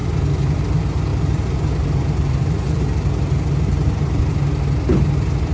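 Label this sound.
truck engine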